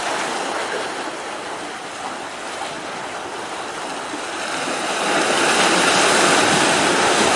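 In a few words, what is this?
waves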